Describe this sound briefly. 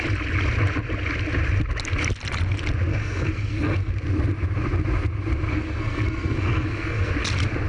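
Water rushing and wind buffeting a camera mounted on the nose of a surfboard as it paddles into and rides a breaking wave: a heavy, steady low rumble with frequent sharp splashes of spray hitting the camera.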